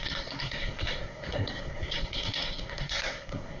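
Typing on a computer keyboard: a quick, irregular run of key clicks that stops shortly before the end.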